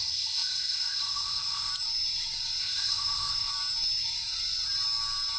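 CNC milling machine's end mill cutting metal dry at high speed: a steady high-pitched whine over a hiss of cutting and flying chips, which stops abruptly near the end.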